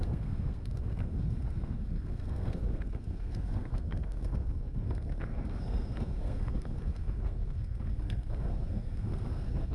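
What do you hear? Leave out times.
Wind buffeting the microphone of a camera on a moving road bicycle: a loud, steady low rumble.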